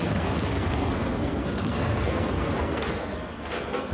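Aerial firework shells bursting in quick succession: a continuous rolling rumble of booms, with sharp cracks in the first second. It thins out a little near the end.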